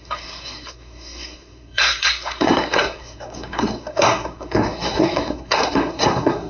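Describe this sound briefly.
Steel lawn mower blade and its centre bolt being fitted by hand to the blade adapter under the mower deck: irregular metal clinks and scrapes.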